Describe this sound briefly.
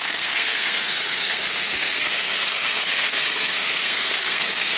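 A small waterfall splashing in thin streams onto rocks and a shallow pool, a steady hiss of falling water.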